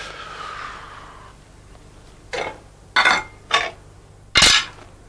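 Paint tins and jars being handled on a studio work table: a soft rustle at first, then three short clinks and a loud bang with a ringing tail near the end.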